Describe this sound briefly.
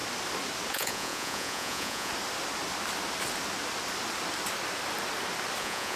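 Steady rushing of a nearby stream.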